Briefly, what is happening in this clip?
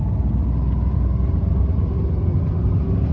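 Auto-rickshaw's small engine running steadily as the three-wheeler drives along, heard from inside the open passenger cabin as a loud, even low rumble.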